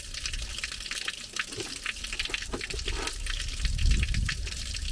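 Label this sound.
motorcycle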